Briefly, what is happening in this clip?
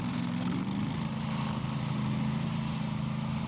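Grillo Climber 9.21 ride-on slope mower running at work as it climbs a steep grassy bank, a steady engine drone with the cutting deck going.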